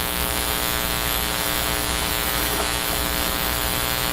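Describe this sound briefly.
Steady electrical hum with a buzzing stack of overtones. A few sharp clicks cut through it.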